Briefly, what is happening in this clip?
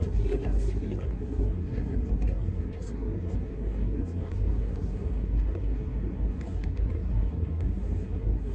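Steady low rumble of a car's engine and tyres on a paved road, heard from inside the cabin while driving, with a faint hum running underneath.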